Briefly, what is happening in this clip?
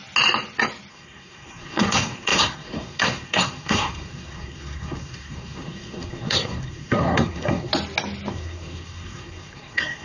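A metal spoon knocking against a ceramic plate and the rim of a frying pan as chopped chillies are scraped in. It goes on to stir and scrape in the pan of cooking tomatoes in quick runs of sharp clinks and taps.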